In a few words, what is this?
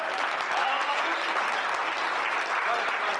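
applause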